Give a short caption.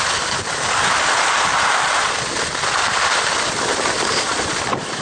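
Wind rushing over the microphone while edges scrape on packed snow during a descent of a groomed ski run.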